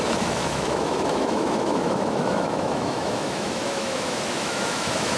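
Dubai Fountain's water jets shooting up and crashing back into the lake: a steady rush of falling water and spray.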